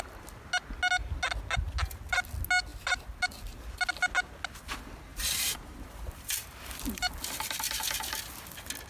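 XP ORX metal detector giving a quick run of short, high beeps of one pitch as it signals a target. About five seconds in comes a brief rush of sand, then a longer hiss of sand sifting through a metal-mesh scoop.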